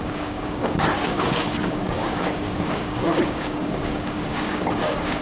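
A 70-denier nylon compression sack being handled by hand: the fabric and strap webbing rustle and scrape in short bursts, with one sharp click about a second in.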